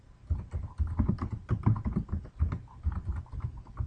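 Typing on a computer keyboard: a run of irregular keystrokes, starting about half a second in.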